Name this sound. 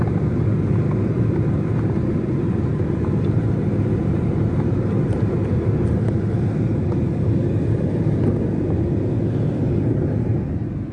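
car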